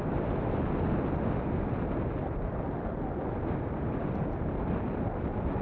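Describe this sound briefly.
Wind buffeting the microphone of a camera mounted on a moving recumbent bicycle.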